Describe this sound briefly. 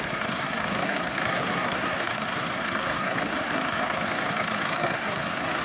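Vintage tractor engine running steadily while pulling a plough through stubble.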